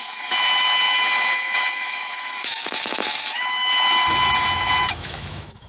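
Lincoln MIG welder tack-welding a steel body-mount bracket: about a second of loud crackling arc roughly two and a half seconds in. It is heard over a steady high-pitched whine that stops shortly after. A low rumble comes in later.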